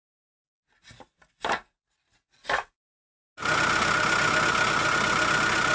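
Three short knocks, then from about three and a half seconds in a loud, steady engine running sound with a constant whine.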